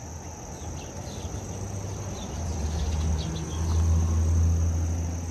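A vehicle passing on the street: a low rumble that swells to its loudest about three and a half to four and a half seconds in and then fades away. Under it, a steady high-pitched insect sound runs on.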